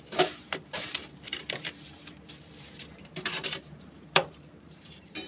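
Metal mortar pan knocking and scraping against brickwork as it is handled, in a few separate knocks. One sharp clack comes about four seconds in, and a brief ringing tone follows near the end.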